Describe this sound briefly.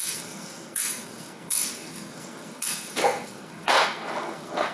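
Irregular sharp knocks and clanks of small hard objects being banged around by a child, each with a short ring.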